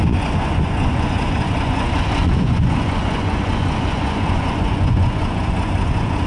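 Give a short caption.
Steady low rumble of a mobile crane's diesel engine running.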